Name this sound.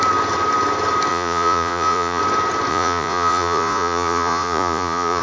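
milling machine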